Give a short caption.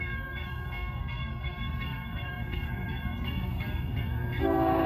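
BNSF diesel freight train approaching: a low locomotive rumble grows steadily louder.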